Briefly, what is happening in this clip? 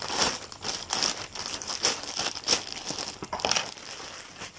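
Plastic courier mailer bag crinkling and rustling in quick, irregular crackles as it is handled and torn open.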